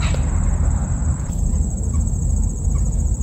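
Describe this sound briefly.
Steady high-pitched drone of insects, such as crickets, over a low rumble, with a few faint clicks.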